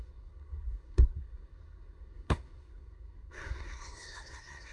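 Sharp slaps on a straw floor mat, about one every second and a quarter, then a steady hiss from about three and a half seconds in with faint wavering tones.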